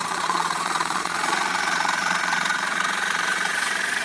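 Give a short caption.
Small electric jigsaw cutting a coin slot through a thin bamboo lid.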